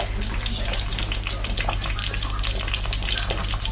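Thick groundnut stew simmering in a pot on the hob, giving a steady, irregular patter of small pops and sizzles.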